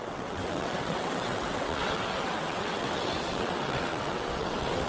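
Steady rush of sea surf, with wind.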